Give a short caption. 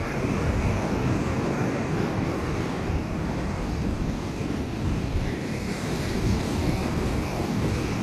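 Sea surf washing in over a shallow beach.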